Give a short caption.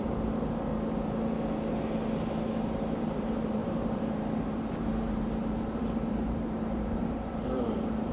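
Portable generator's engine running at a steady speed, a constant hum with an unchanging pitch.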